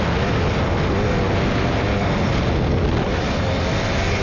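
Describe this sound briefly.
Suzuki PE250 two-stroke single-cylinder dirt bike engine under way on a dirt track.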